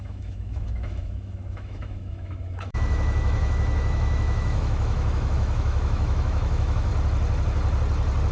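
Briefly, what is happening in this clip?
Vehicle engine and road noise heard from inside the cab.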